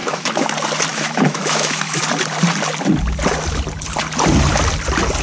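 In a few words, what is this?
fish splashing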